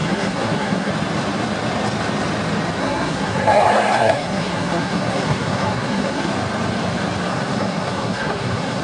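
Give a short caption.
Steady running noise of a moving train, heard through an open carriage window, with a low steady hum.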